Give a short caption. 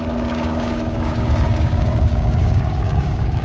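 Piston-engine propeller airplane droning steadily as it flies past, the drone sweeping down and back up in pitch.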